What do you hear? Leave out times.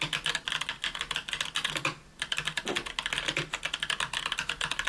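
Continuous fast typing on a 60% mechanical keyboard with stock Kailh Box Brown tactile switches on an aluminum plate in an aluminum case, with GMK doubleshot ABS keycaps: a dense run of key clacks, broken by several short pauses.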